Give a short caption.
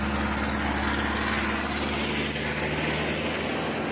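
Massey Ferguson 385 tractor's four-cylinder diesel engine running steadily under load as the tractor drives past.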